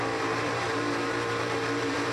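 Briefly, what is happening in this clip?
Pickup truck pulling engine revving up from the starting line.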